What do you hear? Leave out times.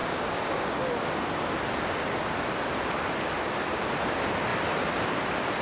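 Steady rushing of sea surf, even and unbroken.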